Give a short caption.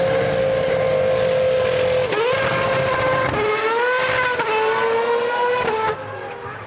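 2.4-litre Mercedes-Benz V8 of a 2008 McLaren MP4-23 Formula One car at very high revs, its note rising and falling again and again with quick gear changes as it is driven through bends.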